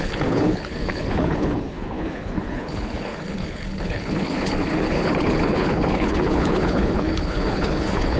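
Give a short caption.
Mountain bike riding down a dirt trail at speed: tyres rolling over dirt and leaf litter, the bike rattling over bumps, and wind buffeting the microphone.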